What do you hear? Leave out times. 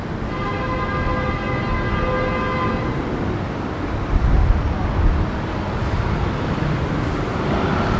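Busy road traffic with motor vehicles passing.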